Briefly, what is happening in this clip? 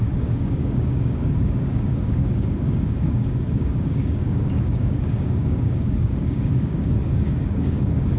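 Steady low rumble of an Airbus airliner's cabin in flight: jet engine and airflow noise heard from a passenger seat, even and unchanging.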